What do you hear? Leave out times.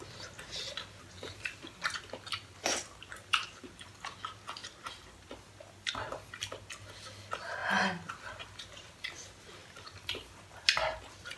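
Close-up eating sounds of pasta: wet chewing, with scattered sharp clicks of chopsticks against the pan.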